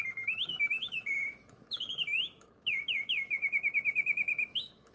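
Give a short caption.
German wind-up singing-bird cage automaton (bird whistler) singing with a loud chirp: its bellows-driven whistle repeats phrases of fast chirping trills and rising-and-falling warbles, with short pauses between phrases.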